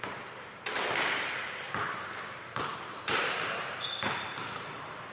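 Basketball bouncing repeatedly on a hardwood gym floor, about once a second, each bounce ringing off in the large hall, with short high sneaker squeaks on the court between bounces.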